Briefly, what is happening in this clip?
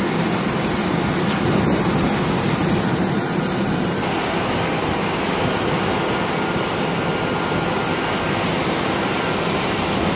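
KC-135 Stratotanker jet engines running steadily on the ground: an even rushing noise with a faint constant whine.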